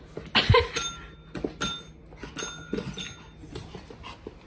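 A dog gives one short bark, then a push-button dog training bell is pressed about three times in quick succession, each press a bright ring that dies away.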